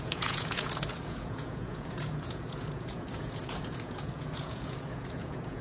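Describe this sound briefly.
Soft rustling and crackling of crate bedding as a dog shifts in its crate.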